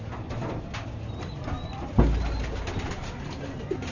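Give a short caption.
Racing pigeons cooing in a wooden loft, low, repeated coos.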